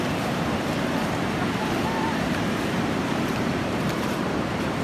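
Ocean surf breaking and washing up a sandy beach in a steady rush, with wind on the microphone.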